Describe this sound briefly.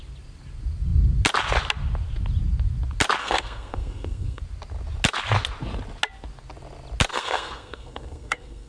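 Smith & Wesson M&P 15-22 pistol, a semi-automatic .22 LR with an 8-inch barrel, firing about a dozen single, deliberate shots at uneven spacing.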